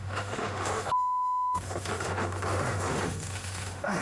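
A single censor bleep: one steady high beep, just over half a second long, about a second in, with all other sound cut out beneath it. Around it, background noise with a low hum.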